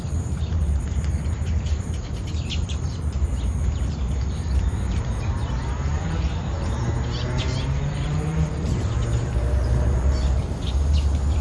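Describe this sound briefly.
Outdoor ambience: scattered short bird chirps over a steady low rumble.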